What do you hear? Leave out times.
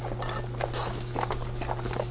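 Close-miked chewing of a mouthful of cheesy spaghetti with pepperoni: many small, soft wet mouth clicks over a steady low hum.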